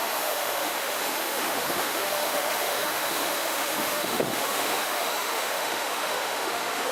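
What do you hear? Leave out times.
Steady rushing workshop background noise.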